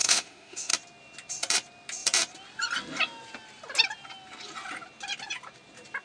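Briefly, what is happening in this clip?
MIG welding arc crackling in a string of short bursts: tack welds on sheet steel, each a brief sputtering crackle with short gaps between.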